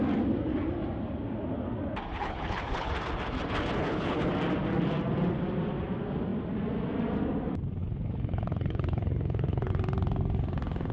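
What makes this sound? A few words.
aircraft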